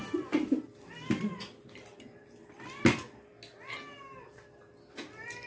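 A cat meowing repeatedly, about five short calls that each rise and fall in pitch, mixed with sharp clicks and knocks from plates and cutlery, the loudest about three seconds in.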